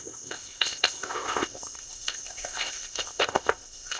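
A metal probing rod knocking on buried shellfish in soft mangrove mud, giving a few sharp clicks: two about a second in and two more a little past the middle. A wet sound of hands working the mud comes between them, over a steady high insect drone.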